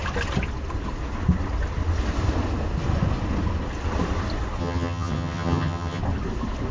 East Pier, Whitby, UK - Breakwater cistern ...
Breakwater cistern ... East Pier Whitby ... open lavalier mics clipped to sandwich box ... small pool between boulders filling up and emptying with a different rhythm to the tide ...
29 August 2017